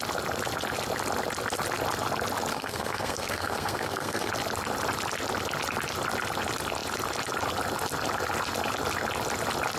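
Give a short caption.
Chicken and bottle gourd curry simmering in a pan, a steady crackle of small bubbles popping in the thick sauce.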